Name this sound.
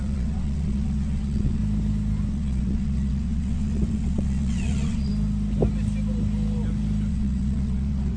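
sports car engine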